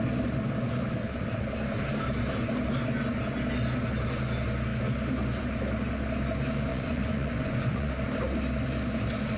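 Boat engine running steadily: a constant low drone with an even hum that does not change in pitch.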